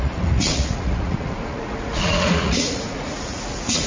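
Automatic hot-knife webbing cutting machine running through its feed-and-cut cycle, with a steady low running noise and a thin high whine. A short hissing stroke from the cutting head comes every couple of seconds, and there is a sharp click near the end.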